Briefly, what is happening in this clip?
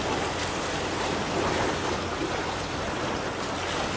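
Wind rushing over the microphone and sea washing against the breakwater, with a steady low drone underneath.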